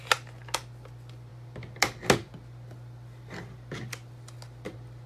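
Plastic ink pad cases being handled on a craft mat: a string of sharp clicks and taps, loudest about two seconds in, over a steady low hum.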